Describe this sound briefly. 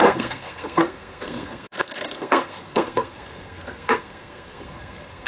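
Old metal sword blade and its grip piece clinking and knocking against each other and a wooden tabletop as they are handled and fitted together.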